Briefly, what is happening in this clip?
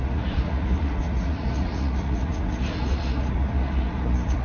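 Black plastic fine-tooth comb scratching across a dry, flaky scalp in many short, irregular strokes, raking up dandruff flakes, over a steady low hum.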